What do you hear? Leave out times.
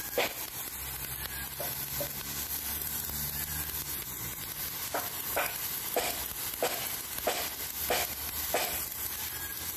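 Jet of water from a garden hose nozzle hissing steadily as it strips algae off a concrete floor.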